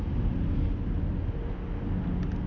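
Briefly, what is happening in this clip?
Wind rushing over the camera microphone of a moving bicycle, a steady low rumble, with city traffic and engine hum beneath it.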